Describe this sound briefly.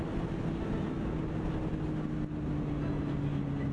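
Sport bike engine running at road speed under wind rush on the microphone, its note sinking slowly as the bike slows.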